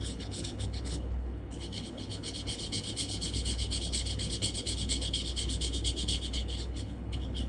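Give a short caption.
Red felt-tip sketch pen scratching rapidly back and forth on paper as it colours in.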